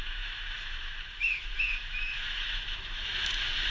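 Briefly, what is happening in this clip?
Downhill mountain bike running fast over a dirt forest trail, heard from a helmet camera.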